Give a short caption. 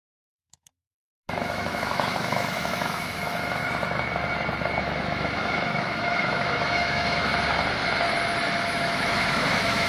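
Two brief clicks over silence.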